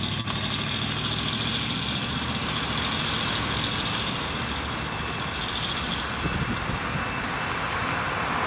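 1968 Camaro's 327 small-block V8 running, a steady low note at first, then pulling away down the street. Road traffic noise grows near the end.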